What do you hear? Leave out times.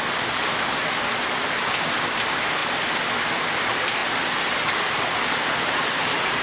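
Heavy rain pouring down steadily.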